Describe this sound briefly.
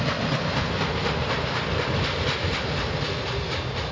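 Canadian National freight train's boxcars rolling past on the rails, the wheels clicking over rail joints in a rapid steady rhythm over a continuous rumble.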